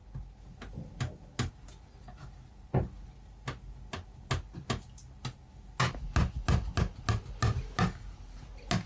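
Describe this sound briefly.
Metal palette knife working black printing ink on a glass slab: scattered soft clicks as the blade presses and lifts the ink.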